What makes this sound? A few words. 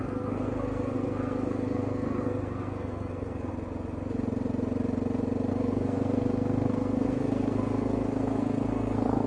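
motorcycle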